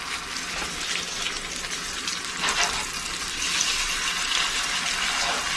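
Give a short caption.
Lake trout fillets laid into hot oil in a frying pan: a few light taps while handling.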